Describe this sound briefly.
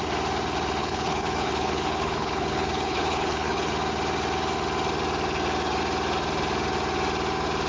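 Iseki crawler combine harvester's engine running steadily after starting, with no change in speed.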